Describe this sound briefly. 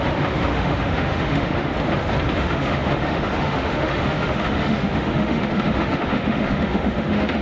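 Steam locomotive hauling a train of coaches past: a loud, steady rush of exhaust and rolling wheels.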